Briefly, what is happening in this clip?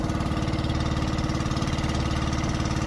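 A bangka outrigger boat's engine running steadily with an even, low throb.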